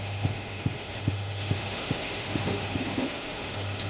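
Battered cauliflower florets deep-frying in hot oil: a steady sizzle with small scattered crackles, and one sharper pop near the end.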